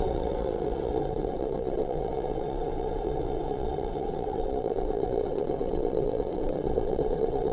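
Motorcycle engine running steadily at low revs as the bike rolls slowly to a stop, an even hum with no revving.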